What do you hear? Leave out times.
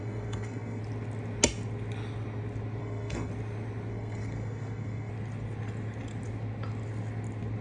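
A fork clinking and scraping on a ceramic dinner plate while cutting and picking up pot roast, with a handful of sharp clinks, two of them louder than the rest; soft squishy chewing and eating sounds between, over a steady low hum.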